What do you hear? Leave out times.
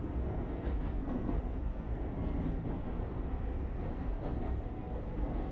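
Alishan Forest Railway train running.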